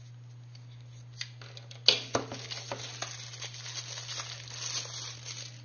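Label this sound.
plastic bag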